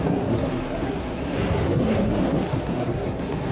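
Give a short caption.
Ocean surf: waves washing in and breaking.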